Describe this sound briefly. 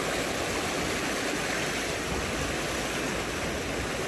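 Creek water rushing steadily.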